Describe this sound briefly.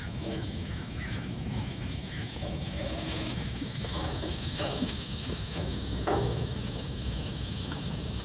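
Burger patties and onion slices sizzling on a gas grill's hot grates, a steady hiss.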